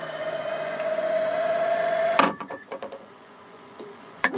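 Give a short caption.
Electric drive of a Rollx power fold-out wheelchair ramp unfolding. The motor whines.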